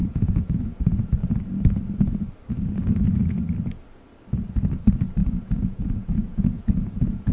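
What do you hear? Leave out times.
Fingertips rapidly scratching and rubbing over a gummy-bear microphone cover, picked up right at the mic as a dense, muffled stream of low thumps and taps.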